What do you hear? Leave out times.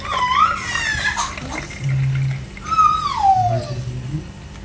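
Breast milk being poured from a breast pump's collection cup into a plastic baby bottle, a soft trickling pour. Over it come a few high, wavering whine-like sounds.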